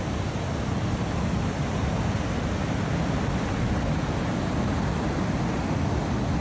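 Fast mountain river rushing over boulders in white water, a steady even noise that cuts out for an instant near the end.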